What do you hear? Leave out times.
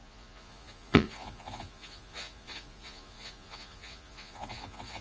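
Small metal handling noises as an 8 mm threaded rod is screwed by hand into an aluminium clamp dog: faint ticks and scrapes.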